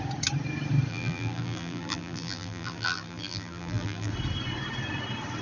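Low street rumble with a few sharp clicks and clinks as a utensil works freshly fried potato chips around in a ceramic serving bowl. A high steady tone sounds for about a second and a half near the end.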